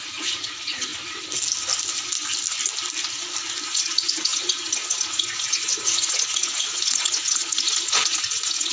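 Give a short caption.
Garlic sizzling in hot oil in a wok.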